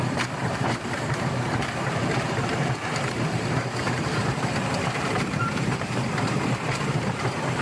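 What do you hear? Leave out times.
Miniature ride-on park train running along its narrow track, heard from an open carriage: a steady, loud rumble with scattered light clicks and knocks from the wheels and carriage.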